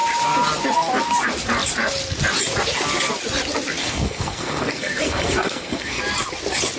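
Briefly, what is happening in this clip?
Muscovy ducks and other backyard poultry giving short calls scattered throughout, mixed with small clicks.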